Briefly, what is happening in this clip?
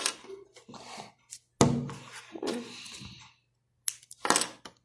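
Plastic LEGO pieces clicking and rattling as small round pieces are handled and pressed onto a LEGO plate by hand, in irregular clicks and short rattles with quiet gaps between them.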